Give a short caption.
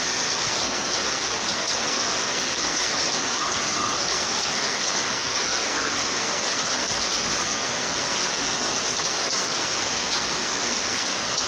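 Steady rain, an even hiss dotted with many small, sharp drop taps.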